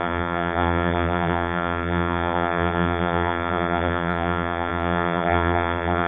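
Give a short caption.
Shallow rocky stream rushing over and around boulders close to the microphone, a steady rushing noise with a low rumble.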